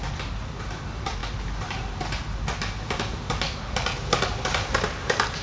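Skateboard rolling along a concrete sidewalk, its wheels clacking sharply over the joints at an uneven rhythm, several clacks a second, growing louder as it nears.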